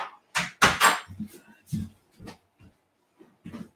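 A door being closed: a few short knocks and bumps, the loudest about a second in, with some shuffling.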